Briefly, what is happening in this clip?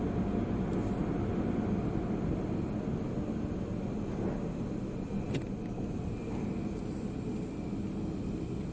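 Steady low rumble of an automatic car wash tunnel's machinery with an idling car, heard from inside the car's cabin.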